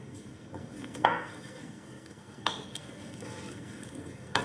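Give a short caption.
Wooden spoon stirring boiled chickpeas and potato pieces coated in spices in a glass bowl: a steady soft scraping, with a few sharp knocks of the spoon against the bowl.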